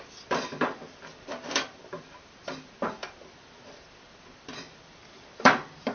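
Irregular clicks and light knocks of a metal blower motor being handled and set against its housing on a metal bench, the loudest knock a little before the end.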